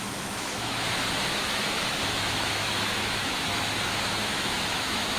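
Mountain valley stream rushing over rocks at the Yongso pool: a steady, loud hiss of water that grows fuller and brighter about half a second in.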